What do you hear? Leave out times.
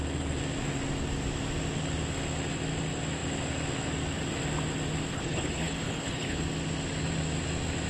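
Electric quadcopter's motors and propellers running in flight: a steady drone with a thin high whine, holding an even pitch and level.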